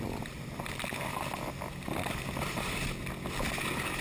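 Water rushing and spraying off a slalom water ski under tow, with scattered splashes and crackles of spray hitting the camera. Near the end the water sloshes right over the lens as the skier settles down into the water.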